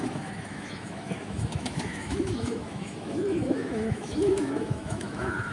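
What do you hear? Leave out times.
A flock of domestic pigeons cooing, with short bursts of wing flapping as birds take off. A few high, falling calls come from another bird.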